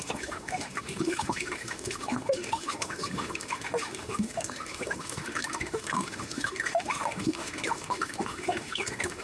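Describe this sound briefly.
Gentle stream water trickling steadily, a continuous rush dotted with many small, quick plops and gurgles.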